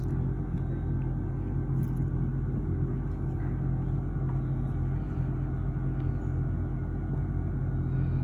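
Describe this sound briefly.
Steady low mechanical hum that holds one even pitch with fainter overtones above it.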